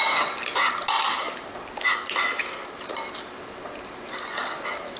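Metal utensil clinking and scraping against a ceramic bowl while scooping lasagna: two sharp clinks in the first second or so, then softer small taps and scrapes.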